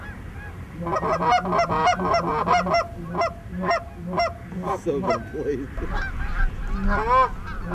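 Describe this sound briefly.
Canada goose honking and clucking in rapid runs of calls, with pauses between the runs.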